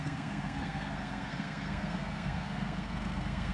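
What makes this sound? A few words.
boat motor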